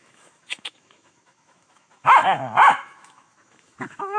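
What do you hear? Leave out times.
Hunting dogs at a downed wild boar, barking and whining in short scattered bursts.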